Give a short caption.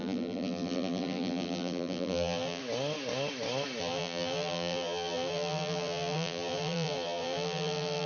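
Husqvarna 3120 XP, a big single-cylinder two-stroke chainsaw, running under load as it cuts through a thick rain-tree (trembesi) log. Its engine note wavers up and down as the bar bites.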